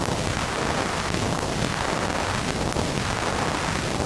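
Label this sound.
static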